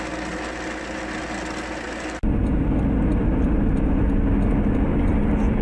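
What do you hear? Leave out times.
Car interior and road noise recorded by a dashcam: a steady hum.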